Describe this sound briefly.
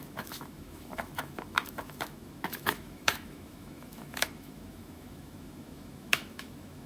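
Wooden chopsticks tapping and scraping against a plastic tray while stirring instant yakisoba noodles: scattered light clicks with a few short soft rustles.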